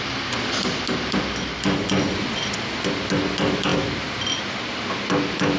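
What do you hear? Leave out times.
Hammer striking a brass drift to tap a tapered roller bearing home on a steel stub axle.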